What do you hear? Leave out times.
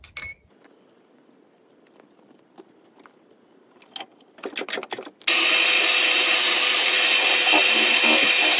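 Milling machine running with a spinning end mill cutting an aluminium connecting rod to shape.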